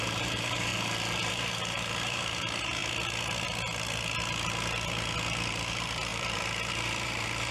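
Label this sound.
tractor engine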